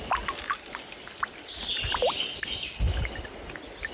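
Water dripping off a wet hand and a shed prawn shell into shallow water: a faint, scattered series of small plinks.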